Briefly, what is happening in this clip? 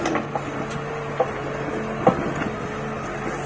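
Backhoe loader's diesel engine running steadily under load as the backhoe digs and loads earth, with a few sharp metallic knocks from the bucket and boom.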